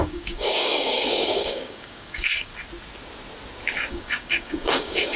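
A person breathing out hard, a hissy breath about a second long starting about half a second in, among small clicks and rustles of hands handling a cable, with a sharp click near the end.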